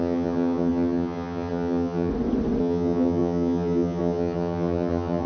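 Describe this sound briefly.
A steady low rumble, like an engine or motor, slowly growing louder.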